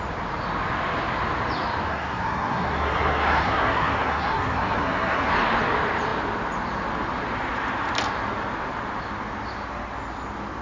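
Outdoor background noise: a broad rushing sound that swells through the middle and fades again, with a few faint bird chirps and two small clicks, one just after the start and one near the end.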